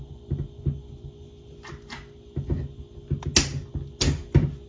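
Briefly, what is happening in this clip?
Small metal parts clicking and knocking as a pistol-wheel roller throttle pedal is fitted onto a Volkswagen pedal assembly by hand.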